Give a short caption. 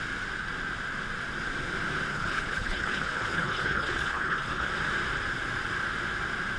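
A moving bike recorded from a mount on the bike: wind rumble on the microphone, with a steady high whine over it.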